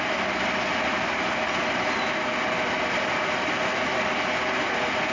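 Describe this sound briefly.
Steam-driven circular saw bench cutting a log, belt-driven from a 1903 Burrell 6 NHP single-cylinder general purpose engine. The blade and drive belt make a loud, steady whine with no break or change in speed.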